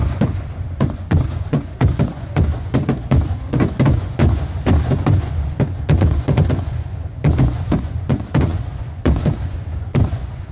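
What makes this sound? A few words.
fireworks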